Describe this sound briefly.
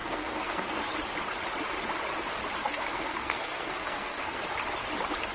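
Water of a stream running and trickling, a steady, unbroken rush without deep rumble. A few faint, brief high-pitched sounds are scattered through it.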